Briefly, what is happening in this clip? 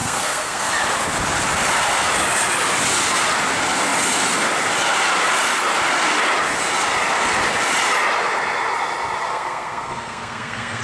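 Electric freight train hauling container wagons passing close at speed. A steady low hum as it approaches.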